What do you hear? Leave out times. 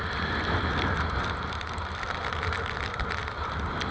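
Strong wind buffeting the microphone with a deep rumble, over the rush of water beneath a kiteboard riding choppy surf.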